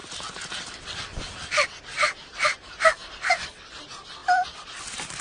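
Small dog-like creature panting in quick short breaths, about two to three a second, followed by a brief high whimpering yip about four seconds in.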